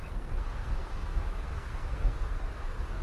Soundscapes > Nature
A recording at the coast of Solway Firth estuary.
water, firth, estuary